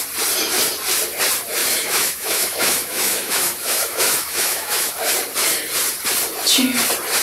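Soft, quick footfalls of jogging in place on carpet, about three to four a second, with a brief voice sound near the end.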